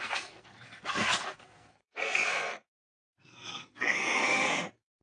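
A cat screeching: five short screeches in a row, the last one the longest at about a second.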